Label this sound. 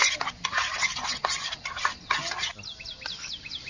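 spoon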